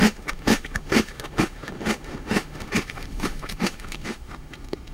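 A person chewing a mouthful of chocolate corn puff cereal in milk close to the microphone: faint, regular crunches about two a second, tapering off near the end.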